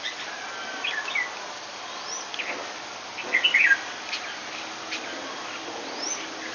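Red-whiskered bulbuls calling in short, faint chirping phrases, with the loudest burst about halfway through and a couple of short rising whistles among them.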